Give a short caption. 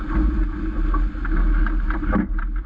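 Water rushing and splashing along the hull of a sailing dinghy under way, with heavy wind buffeting on the microphone.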